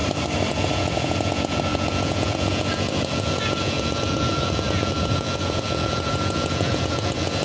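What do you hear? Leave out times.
Fire engine's motor running steadily to drive its pump, mixed with the rush of hose water spraying onto a burning car's engine bay.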